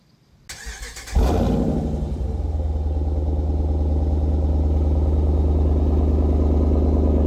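5.7L Hemi V8 of a Dodge Durango R/T starting through an AWE Touring Edition exhaust: it cranks about half a second in, catches with a brief flare and settles into a steady, deep idle.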